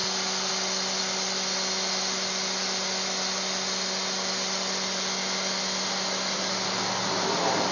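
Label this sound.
vacuum pump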